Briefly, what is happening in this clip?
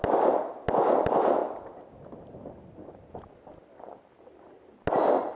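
Rapid pistol fire.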